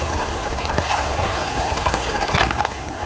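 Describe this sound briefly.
Bicycle ride heard from a handlebar-mounted phone: a steady rumble of tyres on rough pavement, with sharp knocks and rattles from bumps.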